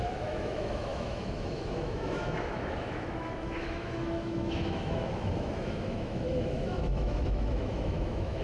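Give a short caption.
Ice rink ambience: a steady low rumble with faint, distant voices and scattered scrapes.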